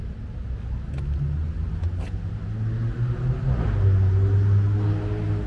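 Low rumble of road traffic with a heavy vehicle passing, its engine growing loudest about two-thirds of the way through and then easing off.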